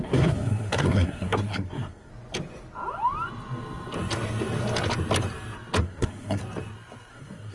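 Videocassette recorder mechanism loading a tape and starting to play: a run of clunks and clicks, then a motor whirring up with a rising whine about three seconds in and running steadily, and two sharp clicks near the six-second mark.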